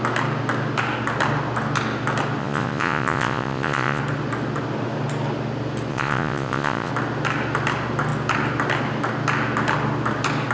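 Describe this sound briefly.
Table tennis ball clicking rapidly and continuously off paddles and table in rally play, over a steady low hum.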